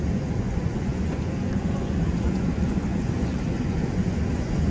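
City street traffic: bus and car engines running at an intersection, a steady low rumble with no distinct events.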